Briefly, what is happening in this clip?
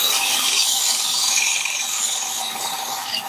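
A steel sword blade being abraded. First comes a run of rasping hand strokes on the steel.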